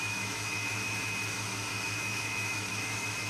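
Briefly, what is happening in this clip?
Kenwood stand mixer running at a steady speed, giving sponge batter a last quick mix. It has a steady high motor whine and an even low pulsing from the beater going round.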